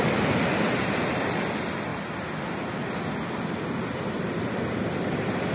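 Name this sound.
sea waves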